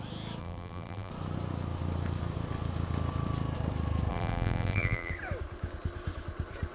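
Motorcycle engine running and growing louder as the bike rides closer, then from about five seconds in dropping to an idle with an even, quick low pulse of about seven beats a second.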